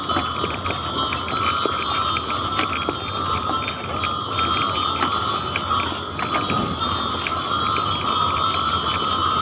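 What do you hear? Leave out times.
Bells on a two-horse team's harness jingling steadily as the horses walk, pulling a wagon.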